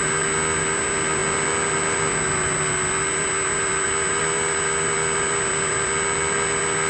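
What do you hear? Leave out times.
RC model plane's motor and propeller running steadily in flight, picked up by the onboard camera with a steady whine and wind rush.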